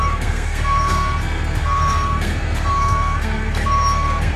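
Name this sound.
reversing alarm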